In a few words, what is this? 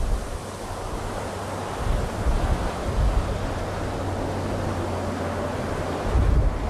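jet engine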